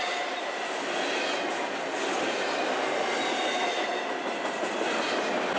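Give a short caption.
Double-stack container cars of a freight train rolling past close by: a steady rolling rumble with a quick clickety-clack of wheels over the rails and thin, wavering wheel squeals.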